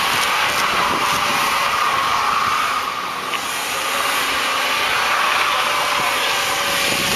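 BMW E36 3 Series saloon doing donuts: the engine is held at high revs while the spinning rear tyres squeal steadily in a cloud of tyre smoke.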